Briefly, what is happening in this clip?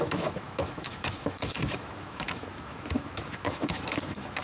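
A dog's paws knocking and scrabbling on a hollow plastic platform.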